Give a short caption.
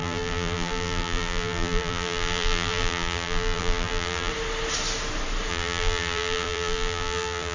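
Wind buffeting a bike-mounted action camera, with tyre rolling noise, while cycling through a stone railway-style tunnel.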